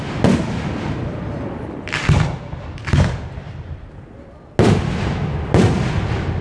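Aerial firework shells bursting overhead: six sharp bangs at uneven intervals, each followed by a fading echo.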